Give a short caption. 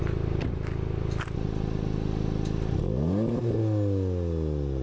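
VW Golf R's 2.0-litre turbocharged four-cylinder exhaust.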